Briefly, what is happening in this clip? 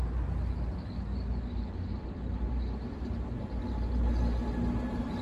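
Stuttgart line 10 rack-railway tram running across a concrete bridge.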